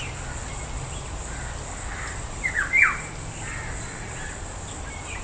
Seahorse Road, Kenia - Last day ambient
Early morning ambience at Sunset Villa porch in Seahorse Village, Kilifi, Kenya. Recorded with Zoom H5.